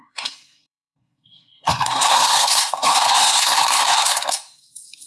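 Small shiny beads clattering in a metal muffin tin cup as a hand digs and stirs through them, a dense rattle lasting about two and a half seconds, preceded by a couple of light clicks.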